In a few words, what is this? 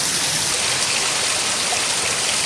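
waterfall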